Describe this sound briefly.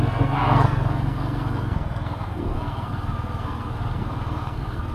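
Royal Enfield Hunter 350's single-cylinder engine running as the motorcycle rides along the road.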